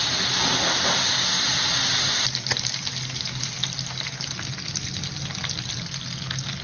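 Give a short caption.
Parboiled beef chunks frying in hot oil in a pan.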